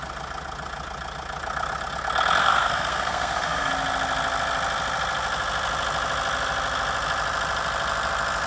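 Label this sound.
tractor engine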